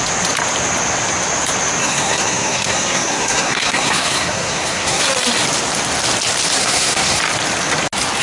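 Scattered rustles, scrapes and light knocks of dry coconut-palm fronds and fibre as a barefoot climber shifts in the crown and starts down the trunk. Behind them, a steady high insect whine that fades about halfway.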